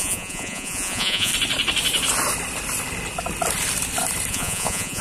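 Night chorus of calling wild animals: a steady high trill, with a louder pulsing call from about one and a half to two and a half seconds in. Faint clicks of spoons on plates are mixed in.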